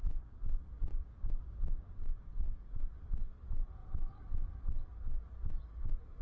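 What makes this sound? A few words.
footsteps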